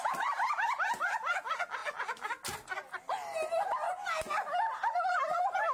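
Women laughing hard in quick, high-pitched bursts, with a couple of sharp smacks, the loudest about two and a half seconds in.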